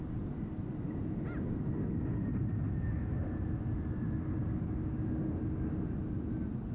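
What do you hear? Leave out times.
Distant Gulfstream G-IV business jet on the runway.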